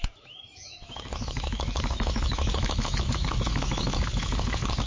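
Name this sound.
small motor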